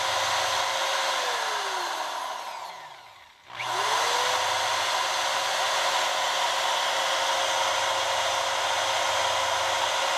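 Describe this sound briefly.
Electric drill spinning an aluminum arrow footing while a mill bastard file rasps against it to taper the shoulder.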